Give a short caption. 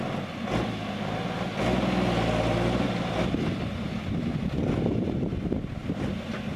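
Diesel engine of an old Isuzu six-wheel dump truck running steadily.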